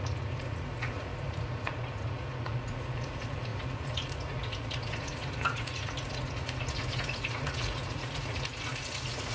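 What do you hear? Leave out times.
Karaage chicken deep-frying in oil in an iron wok: a steady sizzle full of sharp crackles and pops as the oil bubbles around the pieces.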